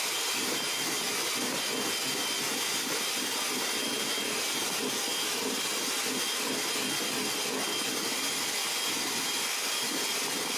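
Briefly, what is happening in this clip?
Electric hand mixer running steadily, its twin beaters whipping egg whites to firm peaks in a plastic bowl.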